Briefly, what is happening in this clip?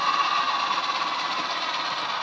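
Model locomotive's ESU LokSound DCC sound decoder playing an EMD 8-567 diesel engine running under way, heard through the model's small on-board speaker.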